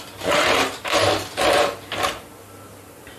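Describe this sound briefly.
Hand-handling noise on a worktop.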